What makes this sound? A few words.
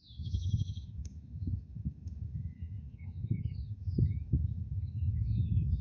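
birds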